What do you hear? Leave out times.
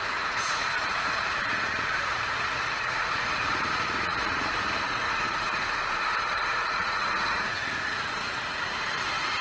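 Motor scooter running slowly through flooded traffic: steady engine and road noise throughout.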